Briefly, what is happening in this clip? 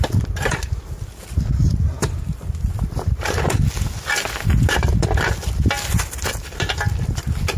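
A pickaxe and a shovel digging stony soil: irregular sharp knocks and scrapes of metal blades striking earth and stones.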